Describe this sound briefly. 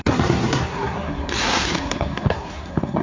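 Consumer fireworks going off: scattered, irregular bangs and pops.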